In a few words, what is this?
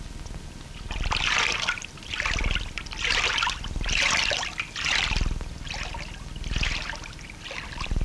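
water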